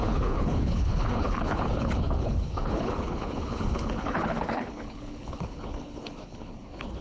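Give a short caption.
Wind buffeting the GoPro's microphone, with the rattle and knocks of a Canyon Torque mountain bike's tyres, chain and frame on a dirt trail at speed.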